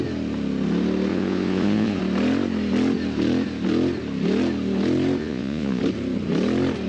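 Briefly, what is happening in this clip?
ATV (quad bike) engine revving up and down repeatedly under racing throttle over rough off-road ground. Knocks and rattles come through here and there.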